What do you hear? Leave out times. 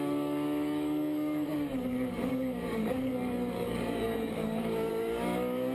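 Ferrari GT race car's V8 engine heard from inside the cockpit at speed on track. The revs repeatedly climb through the gears, drop quickly at each gear change and fall away under braking before rising again.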